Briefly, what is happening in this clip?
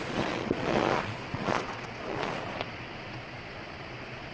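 Soft rustling and handling noise close to the microphone, from a hand on a dog's head and fur against bedding.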